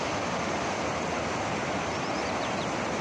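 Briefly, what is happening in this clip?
Fast water rushing down a concrete-lined channel.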